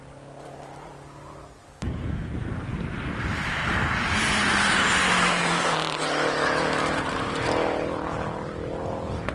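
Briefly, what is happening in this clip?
Rally cars, among them Renault 5s, passing one at a time at speed on a special stage, engines at high revs. Three passes: each engine note swells.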